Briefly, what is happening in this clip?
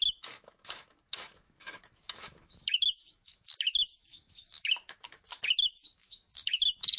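Caged prenjak merah (ashy tailorbird) calling agitatedly.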